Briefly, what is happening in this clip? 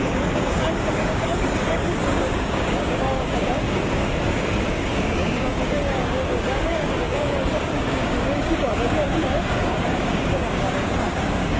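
Muddy floodwater from a cloudburst flash flood rushing down a river channel in a loud, steady torrent, with people's voices faintly over it.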